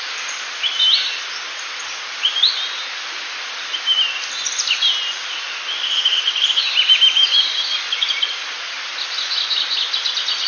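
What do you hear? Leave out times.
Small birds chirping and singing, many short calls on and off throughout, over a steady hiss.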